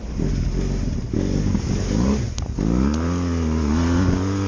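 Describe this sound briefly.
BMW F800GS parallel-twin motorcycle engine, ridden hard off-road, revving up and dropping back over and over as the throttle is opened and closed, over a constant rushing noise.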